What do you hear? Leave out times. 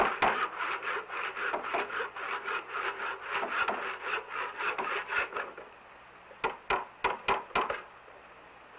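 Hand tools working wood.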